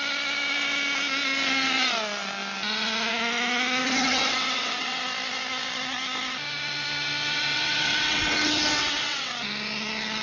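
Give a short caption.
Redcat Earthquake 3.5's small two-stroke nitro engine running.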